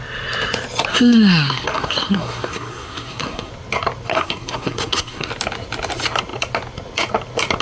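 Small plastic toy pieces being handled and fitted into a display case: scattered light clicks and taps, thickest in the second half. A short falling hum of a voice about a second in.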